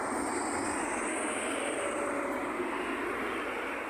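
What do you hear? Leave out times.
Articulated Mercedes-Benz Citaro city bus driving past close by over street traffic.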